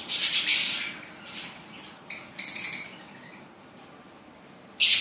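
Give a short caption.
Caged budgerigars chirping and squawking.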